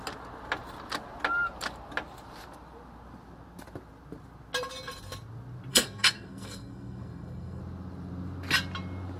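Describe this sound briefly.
Metal tools and parts clinking and clanking in irregular clusters of sharp metallic knocks, over a steady hiss.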